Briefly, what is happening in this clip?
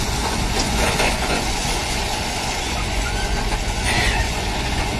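Backhoe loader's diesel engine running steadily while digging and loading earth, with the low hum of a tractor engine nearby.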